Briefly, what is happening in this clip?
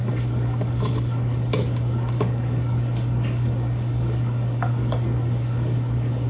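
Metal tongs clicking and knocking against a stainless steel Instant Pot inner pot and a plate as cooked chicken drumsticks are lifted out and set down.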